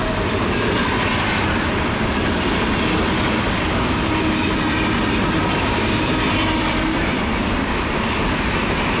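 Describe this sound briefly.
Express train hauled by a WAP-7 electric locomotive passing at speed.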